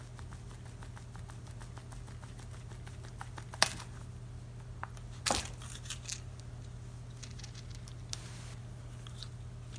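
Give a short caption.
Southord tubular lock pick being worked in a tubular pin-tumbler lock: faint, fine metallic ticking as the pick's feelers set the pins.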